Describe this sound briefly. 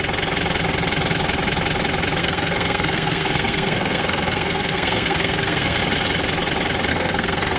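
A tractor's diesel engine running steadily.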